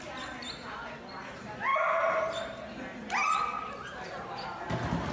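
A dog barking twice, about a second and a half apart, the first bark the louder.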